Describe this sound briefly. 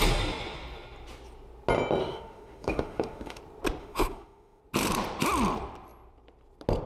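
Metal handling sounds from a car alternator being turned in gloved hands and set into a steel bench vise.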